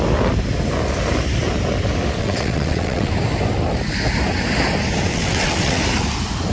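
Surf breaking and washing on a beach, with steady wind noise on the microphone.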